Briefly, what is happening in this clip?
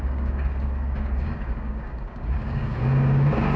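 Chevrolet pickup's V8 through its modified exhaust, heard from inside the cab with the rear window cracked open: a steady low drone while cruising.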